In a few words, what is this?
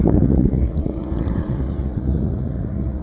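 water splash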